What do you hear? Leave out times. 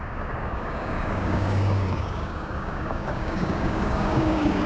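Street traffic.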